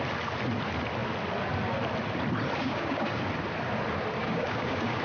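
Swimmer splashing through the water, arm strokes churning the surface, over a steady wash of pool-water noise.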